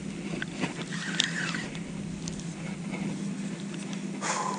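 A steady low motor hum, with a few light clicks and a brief higher tone near the end.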